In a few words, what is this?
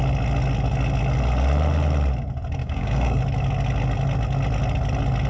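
car engine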